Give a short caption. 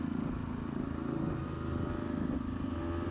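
Off-road motorcycle engine running at low speed, its pitch rising and falling again and again as the throttle is opened and closed.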